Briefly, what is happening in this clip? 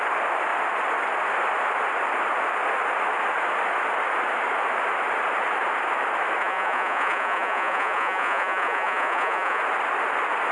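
Steady rushing of a shallow mountain stream flowing over rocks, heard close up.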